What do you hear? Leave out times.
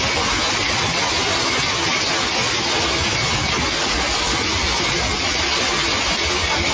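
Hail mixed with rain falling on paved ground: a dense, steady hiss of small hailstones and drops striking the pavement.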